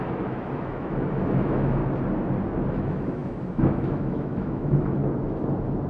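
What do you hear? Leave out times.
Thunder.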